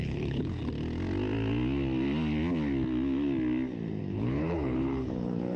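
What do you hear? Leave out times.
Motocross bike engine at race pace, its revs climbing and dropping again and again as the rider works the throttle around the dirt track.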